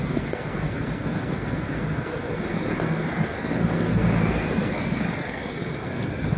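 Street ambience: a steady wash of traffic noise with the low hum of passing engines, swelling in the middle and again near the end, and some wind on the microphone.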